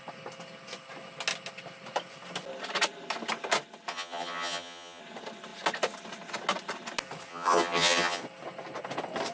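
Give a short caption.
Scattered sharp clicks, knocks and small rattles as a Subaru Legacy GT hood scoop is worked and pried by hand against the hood.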